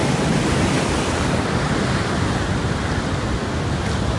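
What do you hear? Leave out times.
Heavy storm surf breaking against concrete breakwater blocks below a seawall, a steady rushing wash of foaming water, with strong wind buffeting the microphone. A few brief louder crashes stand out.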